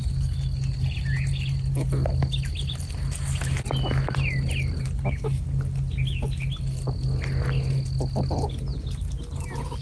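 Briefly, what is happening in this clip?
Chickens clucking softly and intermittently as they peck and forage, over a steady low hum.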